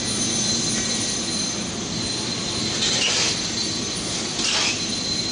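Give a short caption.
Steady hum and hiss of TIG welding on a carbon steel pipe joint: the welding set and the pipe shop's machinery drone under the quiet arc.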